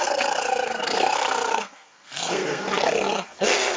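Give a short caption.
A dog growling in four long, wavering bouts that rise and fall in pitch, with short breaks between them. It is a grumbling growl made while the dog is hugged and bares its teeth.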